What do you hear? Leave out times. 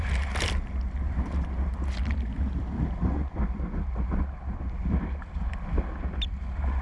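Water rushing and splashing around a surfboard as it rides a wave, picked up by a microphone on the board: a constant deep rumble of water and wind buffeting, broken by many irregular sharp splashes.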